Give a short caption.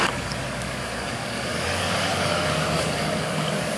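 Pickup truck driving: engine and road noise in several short clips that start and stop abruptly at the edits.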